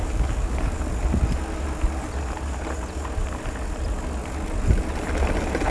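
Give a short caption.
Mountain bike riding over a rough, eroded dirt track.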